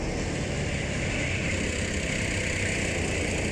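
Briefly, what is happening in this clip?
Racing go-kart engine running hard at speed, its pitch slowly rising and falling with the throttle through corners and straights, buried in heavy wind rumble on the kart-mounted camera's microphone.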